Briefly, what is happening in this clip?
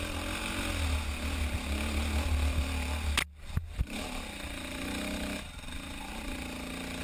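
Dirt bike engine pulling up a steep single-track hill climb, its pitch rising and falling with the throttle over a heavy low rumble.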